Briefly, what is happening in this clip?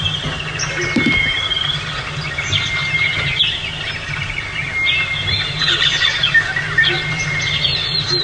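Small birds chirping and calling back and forth, many short whistles and chirps overlapping without a break, over a steady low background rumble.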